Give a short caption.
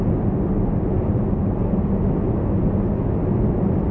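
Car driving at expressway speed: steady tyre and road noise with a low, even hum.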